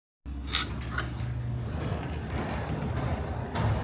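Half a second of dead silence, then faint rustling and handling noise of a camera brushing against a puffer jacket, with a few light clicks.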